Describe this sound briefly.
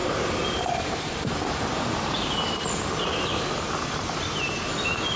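Liquid poured in a thin stream from a camping-stove cooking pot into an enamel mug.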